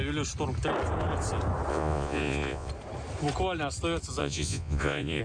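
Men's voices speaking in field audio, interrupted about half a second in by a loud rushing noise lasting around two seconds.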